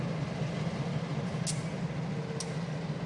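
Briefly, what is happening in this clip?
CSX diesel switcher locomotives running with a steady low engine hum as they move a cut of hopper and tank cars, along with the rumble of the wheels on the rails.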